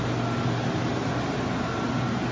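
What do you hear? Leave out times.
Steady rush of air from water-damage drying equipment running: fans and a dehumidifier.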